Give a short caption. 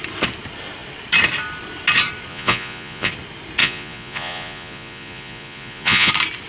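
Metal shovel scraping and scooping hot coals and ash from a campfire, with sharp metallic clinks and knocks as the blade hits stones and the camp oven.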